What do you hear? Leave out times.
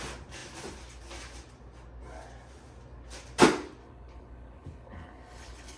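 A cardboard shipping box being handled.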